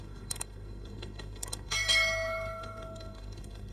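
Stainless steel mesh sieve tapped and knocked against a stainless steel mixing bowl while sifting flour: a run of light ticks, with one harder strike about two seconds in that rings like a bell for over a second.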